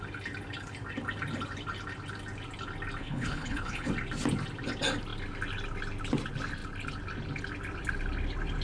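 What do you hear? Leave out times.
Kitchen knife cutting lemon wedges on a plastic cutting board: scattered sharp knocks of the blade on the board, about eight in all, over a steady sound of running water.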